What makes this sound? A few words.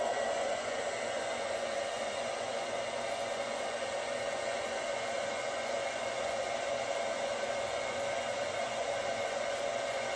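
hair dryer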